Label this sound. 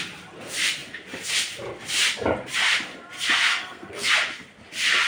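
scrub brush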